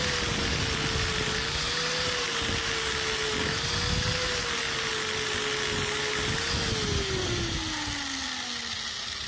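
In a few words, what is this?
angle grinder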